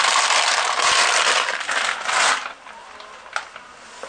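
Clear plastic zip bags full of plastic nail swatch sticks crinkling and rustling as they are gripped and lifted, for about two and a half seconds before fading out. A single light click comes near the end.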